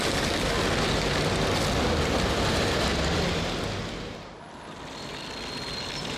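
Steady street noise of road traffic, with a low rumble. It fades down briefly about two-thirds of the way through, then builds back up.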